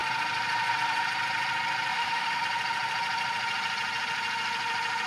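Earth Copter, a flying twin of the Ingenuity Mars helicopter, in flight: its coaxial rotors give a steady buzzing hum with a strong steady tone in it.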